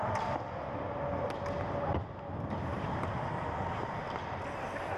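Ice hockey skates scraping and cutting across the ice, with stick clacks and a single sharp knock of a puck or stick about two seconds in.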